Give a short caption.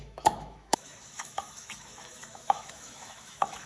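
Wooden pestle pounding green chillies into a chutney in a wooden mortar.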